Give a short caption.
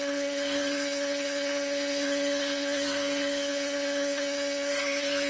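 CNC milling machine's spindle running an 8 mm end mill through a finishing cut: a steady whine made of two constant tones, an octave apart, over a continuous hiss of cutting and chips.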